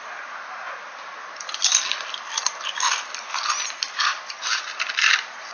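Crisp deep-fried batter of balloon-fried perilla leaves crunching and crackling as it is broken. After a couple of quiet seconds comes a run of sharp crackles, the loudest near the start of the run and just before it stops.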